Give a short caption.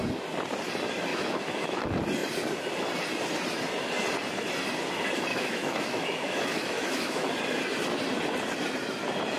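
Freight train rolling past: steel wheels clicking over the rail joints, with a wavering high squeal from the wheels on the rails.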